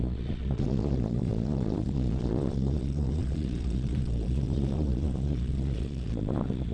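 Steady low rumble of wind buffeting the microphone on a moving bicycle.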